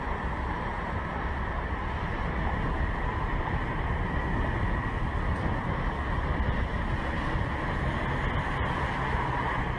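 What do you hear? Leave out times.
Steady rush of wind and road noise on a helmet-mounted camera riding a moving motor scooter, with the scooter's engine running underneath and passing traffic.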